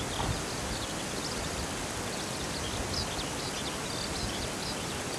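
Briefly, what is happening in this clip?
Open-air ambience.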